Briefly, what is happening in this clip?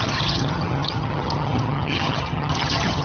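Oars of a rowboat dipping and pulling through river water in a steady rowing rhythm.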